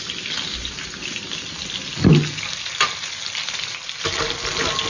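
Pieces of chicken back sizzling in hot oil in a frying pan, with small clicks of a fork or turner against the pan as they are moved and lifted out. A loud knock about two seconds in, and a sharp click a second later.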